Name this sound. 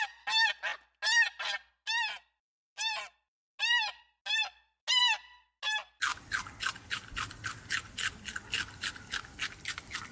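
animals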